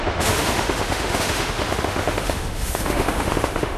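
Heavy, continuous gunfire: many rapid shots overlapping over a low rumble.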